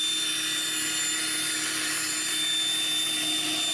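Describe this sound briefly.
Powermatic 14-inch bandsaw running.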